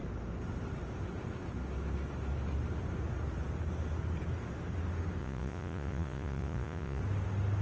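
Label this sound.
engine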